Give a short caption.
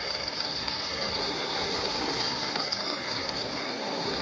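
Simulated diesel truck engine from a radio-controlled scale truck's sound module, running steadily over a constant background din.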